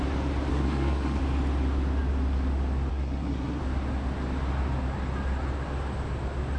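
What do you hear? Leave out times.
Steady low rumble of a city street heard from a moving scooter.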